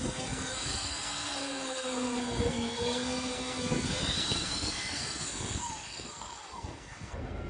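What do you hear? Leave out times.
Diesel engine of a truck-mounted concrete pump running steadily under load, its pitch sagging briefly a few times.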